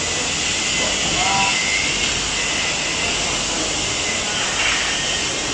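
Steady workshop background noise: an even hiss with a faint thin whine, and no distinct event.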